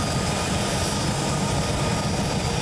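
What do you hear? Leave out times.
Airbus A321 jetliner's CFM56 turbofan engines at high thrust on the takeoff roll, a loud steady rumble with a high whine that falls slowly in pitch as the aircraft passes.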